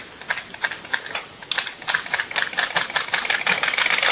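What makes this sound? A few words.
bicycle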